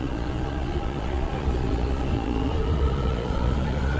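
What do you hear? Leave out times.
A Beijing Subway Line 15 train pulling out of the station, heard from inside the car as it accelerates. Its traction motors give a whine that rises steadily in pitch while the low rumble of the running gear grows louder.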